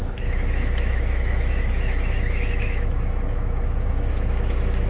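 Fishing boat's engine running with a steady low rumble that steps up in level about half a second in.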